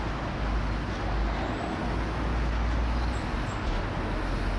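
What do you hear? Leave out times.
Low-floor tram moving slowly through a street stop: a steady low rumble under general traffic noise.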